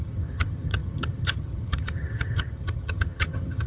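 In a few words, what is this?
book pages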